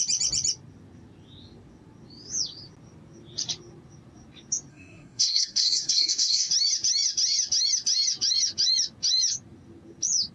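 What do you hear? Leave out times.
Olive-backed sunbird (sogok ontong) singing.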